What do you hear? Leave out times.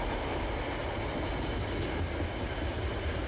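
Long KiwiRail freight train rolling past, a loud steady rumble of wagon wheels clicking over the rail joints, with a faint high wheel squeal.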